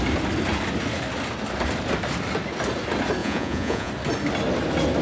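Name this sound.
freight train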